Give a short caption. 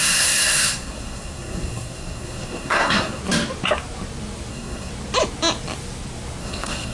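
Newborn baby hiccuping.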